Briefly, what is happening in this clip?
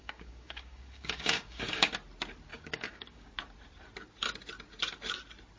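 Small clicks, taps and light clatter of metal parts and shafts being handled and fitted into the round black housing of a vintage kitchen mixer attachment during reassembly.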